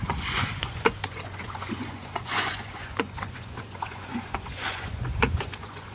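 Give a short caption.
Muddy water being bailed with a cut-open plastic drum.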